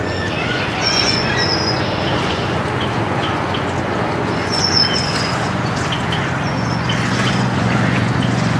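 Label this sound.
bird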